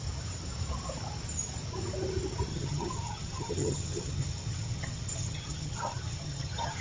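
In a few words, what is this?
insect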